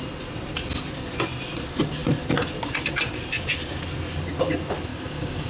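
A quick run of light clicks and taps from screws and plastic fittings being handled on the tiled floor beside a toilet drain flange, bunched near the middle, over a steady low hum.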